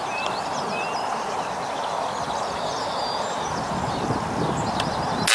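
An FX Hybrid air rifle fires once near the end: a sharp crack, then a second short crack a split second later. Before the shot, a steady outdoor hush with a few faint bird chirps.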